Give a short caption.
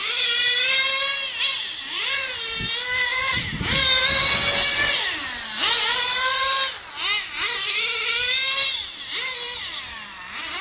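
Kyosho FW-05RR nitro touring car's small glow engine revving hard and backing off, over and over, as it laps the track. The pitch climbs on each straight and drops away into each corner.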